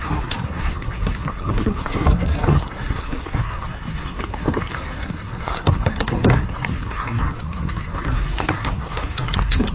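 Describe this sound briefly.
Water lapping against the hull of a fishing kayak.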